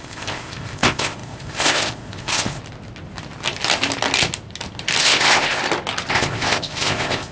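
Crinkly rustling of a folded printed suit fabric as it is handled, lifted and unfolded by hand, coming in several bursts, loudest around the middle.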